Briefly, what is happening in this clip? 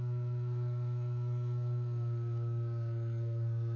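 Gartt brushless motor and air propeller of an RC Swamp Dawg airboat running: a loud, steady droning hum.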